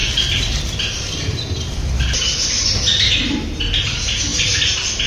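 Java sparrows chirping in a colony aviary: many short calls overlapping from several birds, with some rustling as straw nesting material in a clay pot is handled.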